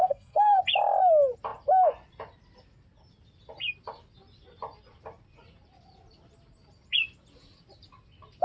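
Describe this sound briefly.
Spotted dove cooing.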